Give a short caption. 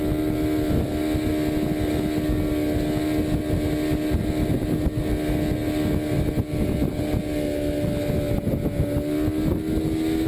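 Outboard motor running at steady cruising speed, pushing a small aluminium skiff.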